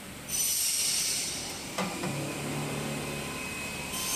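CNC router's axis drive motors jogging the gantry and spindle head. A hissing whine starts suddenly about half a second in and fades, a steadier low hum follows in the middle, and a second hissing whine rises near the end.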